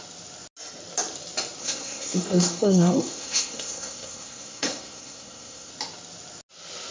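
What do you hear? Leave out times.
Spices and chopped vegetables frying in oil in a stainless steel pressure cooker, sizzling steadily while a steel spoon stirs them, with scattered sharp clicks of the spoon against the pot.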